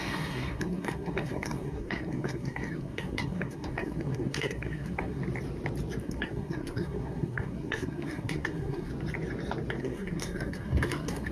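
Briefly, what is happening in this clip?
A cat eating.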